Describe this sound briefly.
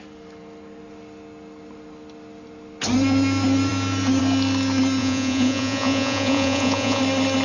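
Coffee machine running an instant rinse.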